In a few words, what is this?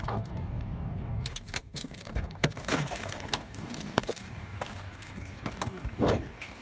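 car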